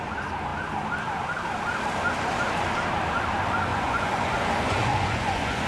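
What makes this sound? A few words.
siren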